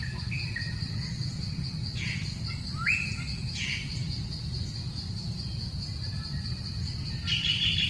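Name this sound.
birds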